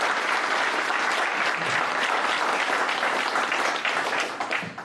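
Room audience applauding, a dense patter of many hands clapping that tapers off near the end.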